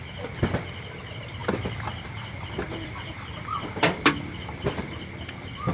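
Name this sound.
chicken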